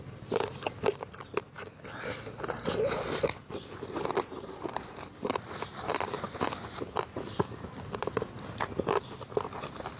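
A person chewing a mouthful of food with lips closed, with many short wet clicks and smacks from the mouth. It is picked up close by a clip-on microphone.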